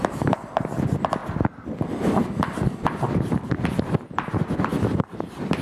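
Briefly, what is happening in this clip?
Chalk writing on a blackboard: a rapid, irregular run of chalk taps and scratches as a line of text is written.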